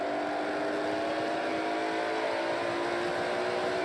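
NASCAR Pinty's Series stock car's V8 engine, heard from the in-car camera, running at steady revs on track with little change in pitch, over a haze of road and wind noise.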